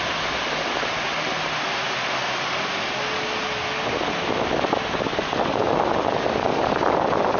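Steady rush of wind on the microphone and breaking surf, growing louder in the second half, with a brief knock just at the start.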